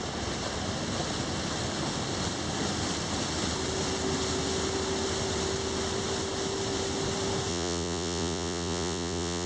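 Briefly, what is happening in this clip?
Motorboat under way at speed: its engine running, with water rushing past the hull and wind buffeting the microphone.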